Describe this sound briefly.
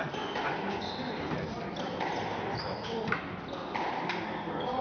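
A squash rally: the ball cracks off the rackets and slaps against the court walls many times, with short high squeaks from the players' shoes on the wooden floor, all echoing in the court.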